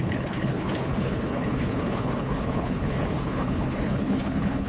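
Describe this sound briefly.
Diesel engines of asphalt-paving machinery running steadily under load: a constant low engine drone.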